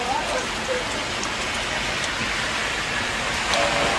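Steady rain falling, an even hiss, with a few faint light taps.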